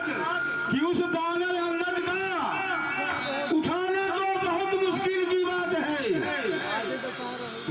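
A man's voice delivering stage lines in a drawn-out, sung manner, with long held notes that glide up and down.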